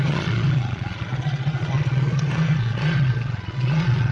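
Suzuki Smash 115 motorcycle's single-cylinder four-stroke engine idling steadily, a rapid even beat of exhaust pulses.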